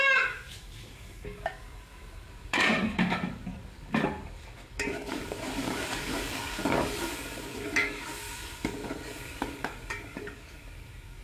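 A steel pot lid is lifted with a loud ringing scrape about half a second in, followed by clanks of metal on metal. Oil and masala sizzle in the steel pot while a metal slotted spoon stirs and clinks against its sides.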